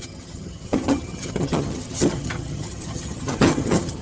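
Cardboard box being opened and its contents handled: irregular rustling, scraping and knocks.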